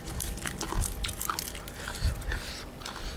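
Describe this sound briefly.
A person chewing and crunching mouthfuls of raw vegetables and spicy raw-shrimp salad, many short crisp crunches.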